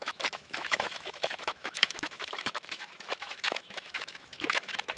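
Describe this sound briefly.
Pickaxe and shovel digging in wet ground to re-cut a spring's channel.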